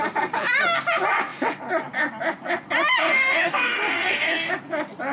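Two young people laughing hard and screaming while brushing their teeth, in quick pulses of laughter with high rising shrieks, loudest a little past the middle.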